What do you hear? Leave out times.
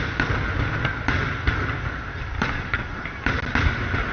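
Aerial firework shells bursting.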